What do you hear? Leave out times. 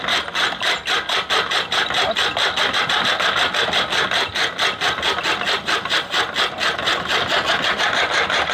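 Bull-driven chaff cutter chopping fodder.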